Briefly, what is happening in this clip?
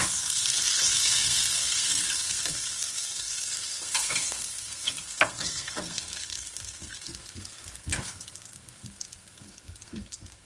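Flour-coated fish deep-frying in a stainless steel saucepan of hot oil: a dense, steady sizzle.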